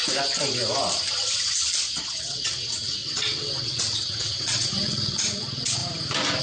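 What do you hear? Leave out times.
Water splashing and trickling as soaked rice is scooped out of a large metal pot of water with a plastic bowl and left to drain, with short knocks of the bowl against the pot.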